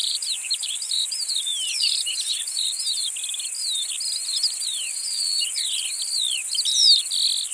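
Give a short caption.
Insects stridulating in a steady high-pitched hiss, with a bird twittering in rapid chirps over it throughout.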